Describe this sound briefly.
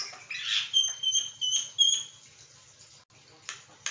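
Javan myna (jalak kebo) singing a varied, unbroken string of squawks, chirps and whistles: fast rattling runs of notes, clear paired whistles, and whistled notes that slide down in pitch.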